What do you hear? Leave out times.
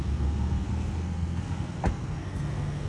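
Street traffic.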